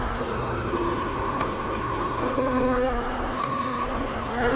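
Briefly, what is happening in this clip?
A steady, high-pitched chorus of cicadas, with a lower steady buzz beneath it.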